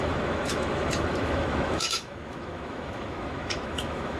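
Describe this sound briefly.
Cutlery clinking against a dish during a meal: scattered sharp clicks over a steady background hiss.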